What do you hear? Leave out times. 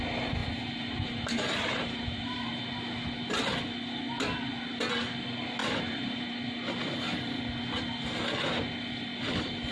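A digging hoe chopping into dry, clod-strewn soil.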